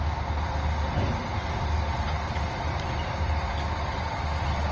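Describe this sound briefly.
Diesel engine and hydraulics of a long-reach demolition excavator running steadily as it works the concrete rubble.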